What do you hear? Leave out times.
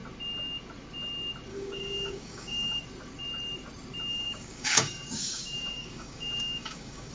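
A semi-trailer truck reversing.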